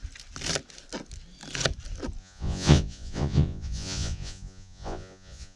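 Irregular clicks, knocks and crinkling from food prep at a work table.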